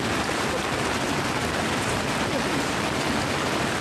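Steady rain falling, an even hiss with faint scattered drop patter.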